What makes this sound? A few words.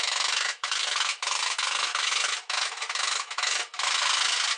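power shears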